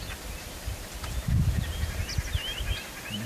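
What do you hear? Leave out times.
Small birds chirping in the background.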